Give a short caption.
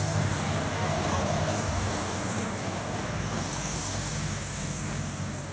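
Heavy truck and car traffic on a wet road: engines running and tyres hissing as the vehicles pull away up the hill.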